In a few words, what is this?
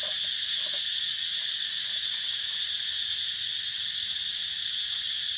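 insects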